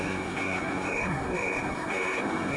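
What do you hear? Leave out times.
Paragliding variometer beeping steadily, its pitch drifting up and down as the climb rate changes, over steady wind rush on the microphone in flight.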